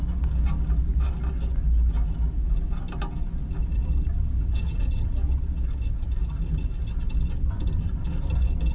Sirutėnai, Lithuania, rusty barbed wire
A fragment od barbed wire, probably even from soviet times. Contact microphones recording.